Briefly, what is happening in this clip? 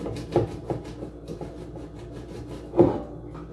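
Pot scrubber rubbing at a roasting pan in short rasping strokes, working off a spot of baked-on turkey residue the dishwasher left behind.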